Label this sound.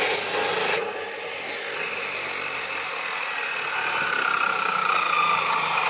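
chop saw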